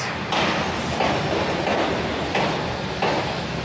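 Footsteps of a person walking at a steady pace on a paved path, heard close to the microphone as regular soft thuds, about three every two seconds.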